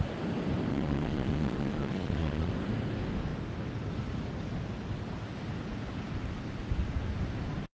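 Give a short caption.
Wind blowing across the microphone.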